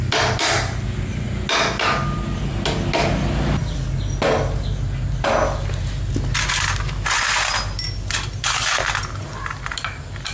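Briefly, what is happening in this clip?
Metal tools and small metal parts clinking and knocking against each other as they are handled during work on an old petrol generator, with irregular sharp taps over a low steady hum.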